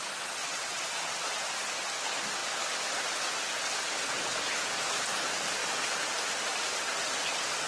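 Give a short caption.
Heavy rain pouring steadily, a dense hiss of drops striking the yard and nearby surfaces.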